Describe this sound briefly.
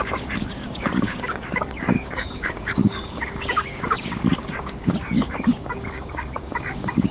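Ducks calling: a busy, irregular run of short quacks and clucks that goes on throughout, with a faint steady hum underneath.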